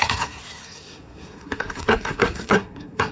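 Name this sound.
utility knife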